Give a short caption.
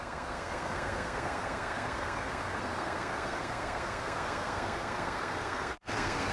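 Steady rush of falling water from a waterfall, an even hiss with no pauses.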